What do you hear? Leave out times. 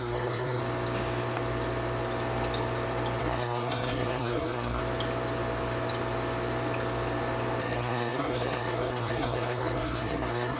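Aquarium water pump running: a steady motor hum under continuous water trickling, with small drips and bubble plinks scattered throughout.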